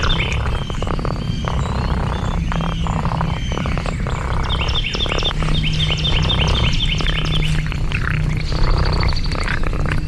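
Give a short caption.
A cat purring close to the microphone, a steady low rumble, with scattered soft clicks.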